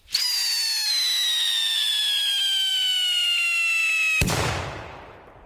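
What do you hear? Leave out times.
Thunder Storm 1 whistle firecracker going off.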